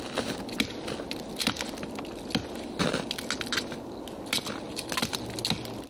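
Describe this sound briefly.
A small axe chopping into a pine trunk to strip away the bark: about eight sharp, irregularly spaced blows of the axe head on bark and wood.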